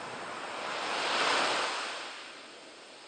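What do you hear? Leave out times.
Small waves breaking and washing up a sandy beach.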